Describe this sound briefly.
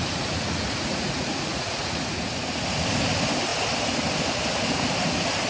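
Mountain stream rushing and splashing over rocks: a steady, full rush of water.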